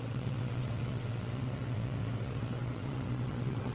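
Loaded lorry's diesel engine running steadily while driving along, heard from inside the cab as an even low hum with road and wind noise.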